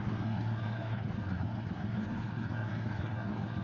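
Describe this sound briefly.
Three CN diesel freight locomotives approaching and passing close by: a loud, steady low engine drone with the rumble of wheels on rail.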